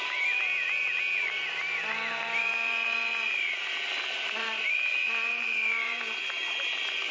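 Protest crowd blowing whistles and horns: repeated high whistle blasts that rise, hold and fall, over lower held horn notes and crowd noise, a steady din of protest.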